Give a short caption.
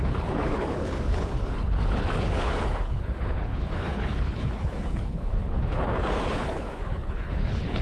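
Wind buffeting a GoPro's microphone as a skier descends, a constant low rumble.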